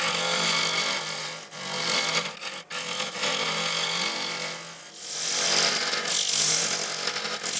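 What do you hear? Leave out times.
Wood lathe spinning a cast epoxy-resin-and-cork blank while a gouge cuts it, a steady hissing cut over the machine's hum. The sound breaks off briefly a couple of times.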